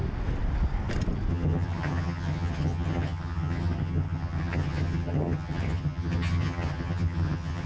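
Wind buffeting an action camera's microphone on a mountain bike rolling along a dirt trail, a steady loud rumble, with a few brief clicks and rattles from the bike.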